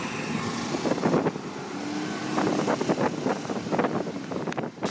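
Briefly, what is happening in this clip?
Side-loading garbage truck's automated arm lifting and tipping a wheelie bin into the hopper.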